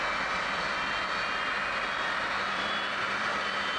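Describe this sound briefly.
Airliner's turbofan jet engine spooling up during start: a steady, loud rush of air overlaid by several whining tones that rise slowly in pitch.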